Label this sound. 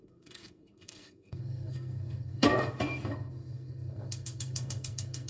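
knife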